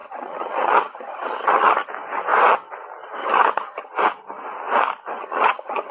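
Hard block ice coated in matcha powder being crunched and chewed in the mouth: a run of about a dozen irregular crunches, coming faster in the second half.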